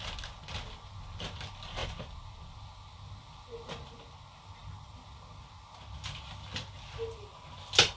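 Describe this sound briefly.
Sweetcorn being husked by hand: leaves tearing and rustling in a few noisy bursts.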